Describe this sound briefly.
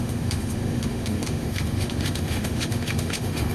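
Small screwdriver driving a tiny screw through a plastic wheel hub into a yellow gear motor's shaft.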